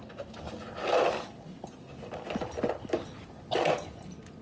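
Dog treats rattling inside a plastic milk carton as it is moved about on the rug, with two louder rattles, about a second in and near the end, and a few small clicks between.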